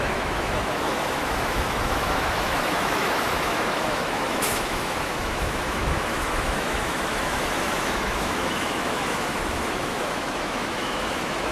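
Steady city street traffic noise: a continuous wash of passing road vehicles, with one brief click about four and a half seconds in.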